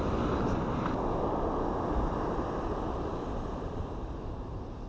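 Surf breaking and washing up a sand beach: a steady rush that is loudest near the start and slowly eases. Wind rumbles on the microphone.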